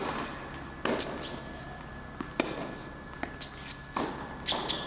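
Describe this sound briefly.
Tennis rally on a hard court.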